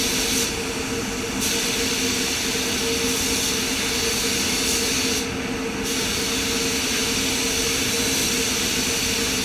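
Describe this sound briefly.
Compressed-air paint spray gun hissing steadily while spraying paint onto car body panels, over a steady low hum in the spray booth.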